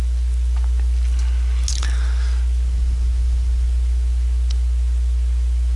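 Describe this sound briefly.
Steady low electrical hum with a few fainter higher overtones, picked up on the recording.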